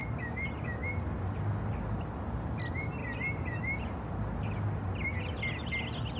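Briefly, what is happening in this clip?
Outdoor ambience.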